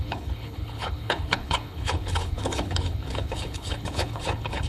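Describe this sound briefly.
Irregular scraping and clicking of a hand threading a nut onto a fitting in the mounting hole of a plastic traffic-signal housing, the housing shifting and rubbing against the bench.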